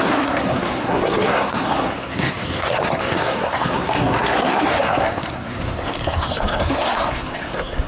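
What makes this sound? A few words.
river water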